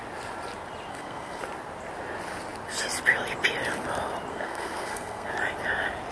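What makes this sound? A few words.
rooster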